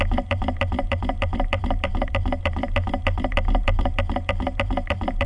Al Quoz - Dubai - United Arab Emirates - Clicking Gas Meter
Clicking gas meter on the pavement recorded with a Cold Gold contact microphone.
"Tracing The Chora" was a sound walk around the industrial zone of mid-Dubai.
Tracing The Chora
16 January 2016